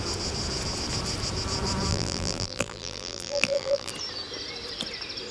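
Insects chirring in a fast, even pulse for about three seconds, cutting off suddenly. Then come quieter bird calls: two short groups of three low notes and a faint run of falling notes near the end.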